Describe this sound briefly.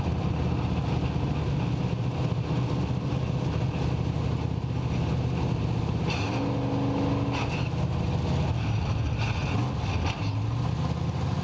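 Dirt-track race car engine running loud at racing speed, heard from inside the cockpit.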